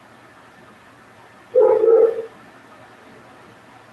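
A single short voice-like call about halfway through, under a second long and pitched, rising and falling in two swells, over quiet room tone.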